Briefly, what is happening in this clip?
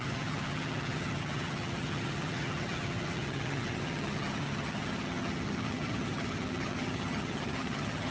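Multi-head computerized Aari embroidery machine running at high speed (1200 rpm), stitching zari on net: a steady mechanical running sound with a constant low hum.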